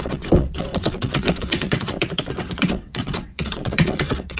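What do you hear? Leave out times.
Typing on a £10 KBMS-001 USB keyboard: a quick, irregular stream of key clicks.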